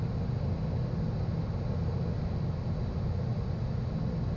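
Steady low rumble of airflow and engine noise on the flight deck of an Airbus A380 on short final approach, just after decision height.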